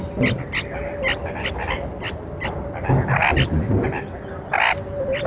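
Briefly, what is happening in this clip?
Bulbuls calling at a nest where an adult is tending its nestlings.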